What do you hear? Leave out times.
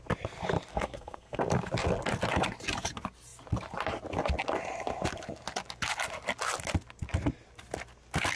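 Plastic wrapping crinkling and tearing, with clicks and taps from handling, as a box of trading card packs is unwrapped and opened.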